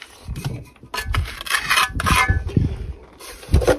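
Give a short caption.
Steel trowel scraping and clinking in a run of short, irregular strokes as mortar is scooped off a board and pressed around an electrical box in a stone wall, setting the box in place.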